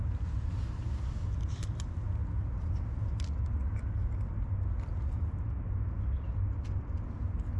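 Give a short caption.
A cat eating dry kibble, with many small, sharp crunches scattered throughout, over a steady low rumble that is the loudest sound.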